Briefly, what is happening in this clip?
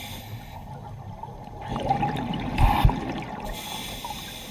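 Scuba breathing through a regulator underwater.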